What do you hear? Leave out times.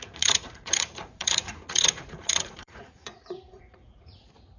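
Hand tools working on an old cast-iron milling machine.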